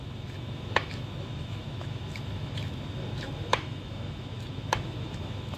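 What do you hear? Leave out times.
Metal spoon clicking against a plastic food container while eating rice.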